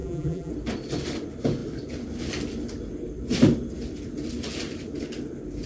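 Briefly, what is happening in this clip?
Samsung WA15J6750S inverter top-load washing machine running with a steady low hum, its drum turning at low speed on newly fitted suspension shocks. There are a couple of light knocks.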